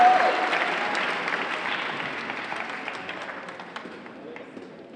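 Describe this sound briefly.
Audience applauding in a hall.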